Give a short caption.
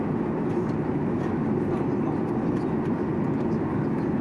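Steady in-flight cabin noise of a Boeing 737 MAX 8-200 heard from a window seat over the wing: an even, deep rush of airflow and CFM LEAP-1B engine noise at high altitude.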